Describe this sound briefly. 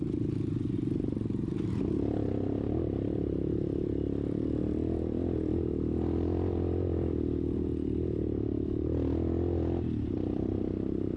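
Dirt bike engine running under the rider on a rough dirt trail, its pitch rising and falling with the throttle, with occasional knocks and clatter from the bumpy ground.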